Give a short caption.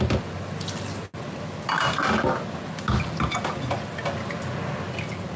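Rice being rinsed in a rice cooker's inner pot at a stainless-steel sink: water splashing and dripping.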